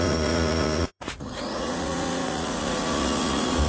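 Electric pressure washer (Sun Joe SPX3000) running steadily with a hum. It breaks off abruptly about a second in, then runs again with the hiss of water spraying from the wand.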